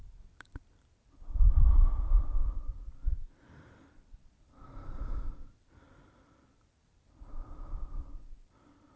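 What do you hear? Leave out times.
Binaural ear-licking ASMR.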